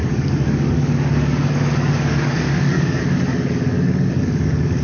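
Steady low motor drone with an even hiss over it, unchanging throughout.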